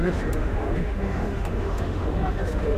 Mackeridge Ln, York, UK - Farndale Show ... Silver band ...
Farndale Show Bilsdale Silver band ... walk pass ... lavalier mics clipped to baseball cap ...